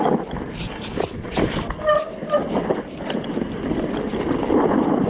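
Mountain bike rolling fast down a snowy trail: tyres running through snow, with the bike rattling and knocking over bumps and wind on the microphone.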